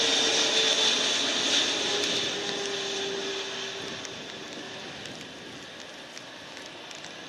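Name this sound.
jet airliner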